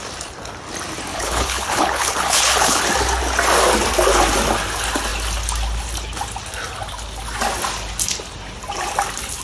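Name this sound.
water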